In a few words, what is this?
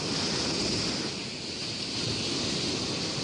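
surf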